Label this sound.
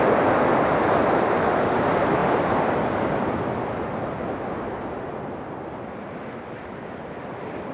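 ocean waves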